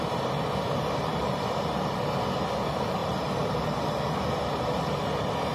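Gas blowtorch running with a steady loud roar, its flame heating gold in a clay crucible for melting. It cuts off suddenly at the end.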